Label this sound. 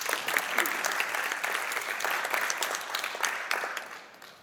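audience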